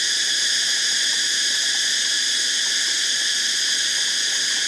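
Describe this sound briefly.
Cicada singing.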